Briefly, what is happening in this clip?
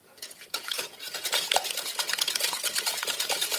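Metal wire balloon whisk beating egg whites and sugar in a glass bowl: rapid, steady clicking and scraping of the wires against the glass, in several spells with short pauses. The mixture is being whisked over a warm water bath until the sugar dissolves, the first stage of a Swiss-style meringue.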